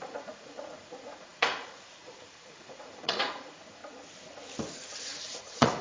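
Meucci pool cue being rolled back and forth across a granite countertop to check whether it is straight: a faint rolling rattle with four sharp knocks, the loudest about five and a half seconds in.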